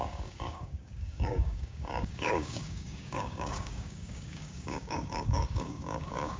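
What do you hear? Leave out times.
Wild boar squealing and grunting in many short, irregular cries: distress calls of a boar being bitten by Komodo dragons. A steady low rumble runs underneath.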